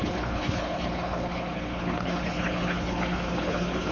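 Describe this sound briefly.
The diesel engine of a DESEC TL 70 crawler-mounted track-laying machine running steadily as it moves along.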